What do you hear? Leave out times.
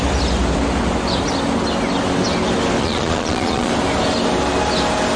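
Ocean surf breaking and washing steadily, with a run of short high bird chirps over it and soft held tones underneath.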